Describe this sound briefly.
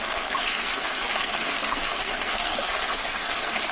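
Running water rushing steadily and without a break, like a stream or cascade.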